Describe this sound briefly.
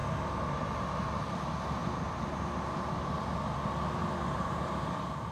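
Small crawler dozer's diesel engine running steadily as it pushes dirt, with a steady whine over a low rumble.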